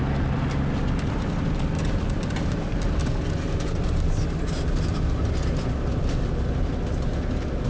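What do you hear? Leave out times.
Safari vehicle's engine running as it drives along a rough dirt track, heard from inside the cabin, with frequent small rattles and clicks.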